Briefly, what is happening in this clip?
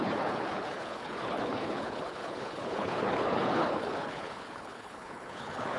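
Sea waves breaking and washing against the shore, a steady rushing that swells and fades in slow surges.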